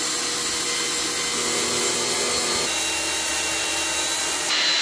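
Angle grinder grinding metal off a truck's steering arm, taking off material so 12-inch-wide wheels clear it. The grinding is loud and steady, and shortly before the end it turns thinner and higher-pitched.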